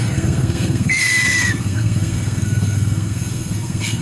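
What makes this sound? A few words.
raptor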